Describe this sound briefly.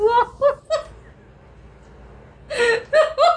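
A woman laughing.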